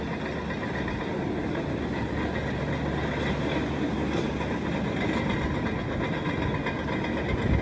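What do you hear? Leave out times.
Volvo EC55D mini excavator's diesel engine running steadily while its hydraulics move the arm and swing the upper structure.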